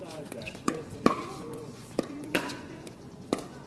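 A pickleball rally: about six sharp pops of paddles striking the hard plastic ball, roughly half a second to a second apart.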